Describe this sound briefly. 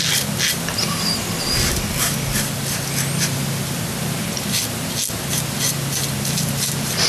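Tatara Masamune safety razor with a Super Iridium blade scraping through lathered stubble in short, faint strokes, over a faint steady hum.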